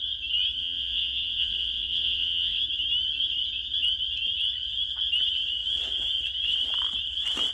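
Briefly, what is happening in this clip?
Dense chorus of spring peepers: many high, short, rising peeps overlapping without a break.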